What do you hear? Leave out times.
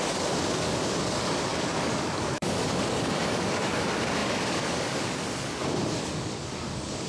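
Ocean shore break: waves breaking and washing in, a steady rush of surf with wind buffeting the microphone.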